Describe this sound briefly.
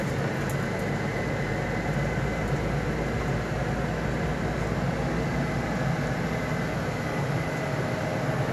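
Steady running noise of a coach bus heard from inside the passenger cabin: a low engine drone under an even rush of noise, with a faint steady high whine.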